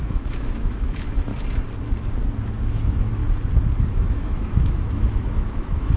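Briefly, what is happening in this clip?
Wind buffeting the microphone of a camera riding on a moving bicycle, a steady low rumble.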